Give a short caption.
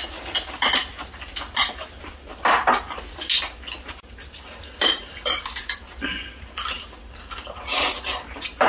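Metal chopsticks and spoons clicking and scraping against ceramic bowls, plates and an earthenware pot: scattered light clinks of people eating.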